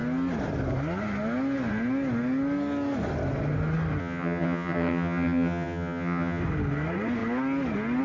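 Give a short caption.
Polaris 850 two-stroke mountain snowmobile engine revving hard.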